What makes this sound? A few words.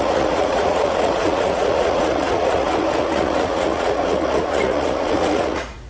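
sewing machine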